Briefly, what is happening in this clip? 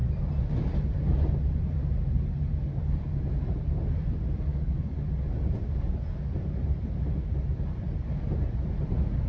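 GO Transit bilevel passenger train running between stations, heard from inside a coach: a steady low rumble and hum, with scattered clicks of the wheels over the rails.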